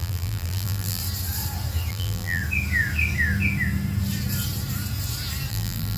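A fly buzzing faintly and steadily. About two and a half seconds in, there is a short run of about six quick, high, falling chirps.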